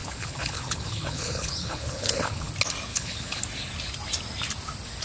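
Metal spoons clinking and tapping against plates and bowls as people eat, a scattering of light, irregular clicks over a low background rumble.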